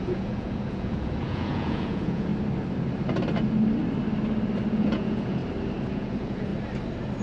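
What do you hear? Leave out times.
Jeep engine running at low speed on an off-road trail.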